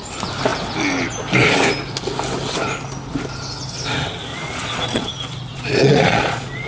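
A man grunting and breathing hard with effort as he climbs a tree trunk, with his boots and clothes scraping and rustling against the bark. The loudest grunt comes about six seconds in.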